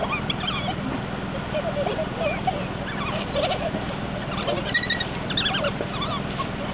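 An African wild dog pack twittering: many short, high-pitched chirps and squeaks overlapping, with a few louder calls about four and a half seconds in, over a steady low hum.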